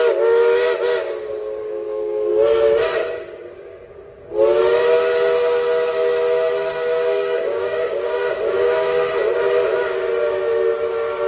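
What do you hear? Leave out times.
Shay steam locomotive whistles blowing long blasts.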